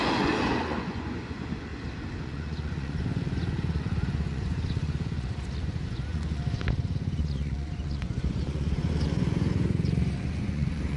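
Passenger train coaches rolling past over a level crossing, fading out about a second in, followed by the low rumble of road vehicle engines, a pickup truck and motorcycles, idling and moving off across the tracks. A faint short tone repeats from about halfway through.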